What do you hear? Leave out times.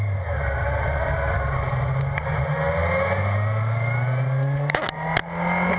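Race-car engine heard from a camera mounted on the car, revving up as the car accelerates onto the track.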